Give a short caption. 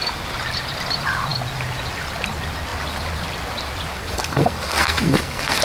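A shallow stream running faintly.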